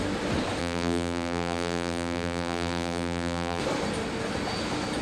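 Steady mechanical rumble and clatter of dairy milking-parlour machinery running during milking, with no sudden knocks.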